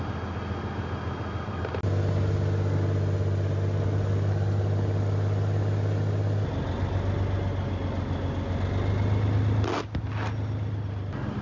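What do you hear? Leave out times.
Heavy armoured military vehicles, D9R armoured bulldozers and tanks, with their diesel engines running in a steady low drone.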